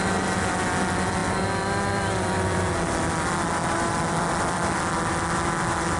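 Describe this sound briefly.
Cheerson CX-20 quadcopter's four brushless motors and propellers whining steadily, heard close up from the camera carried on the drone. The pitch of the whine shifts up and down a few times as the motors change speed to steer.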